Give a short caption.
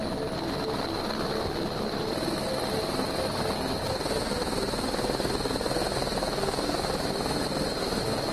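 Single-engine AS350 Squirrel helicopter running on the ground close by, its turbine and main rotor turning at flight idle, a dense steady noise with a high whine over it and rotor downwash buffeting the microphone.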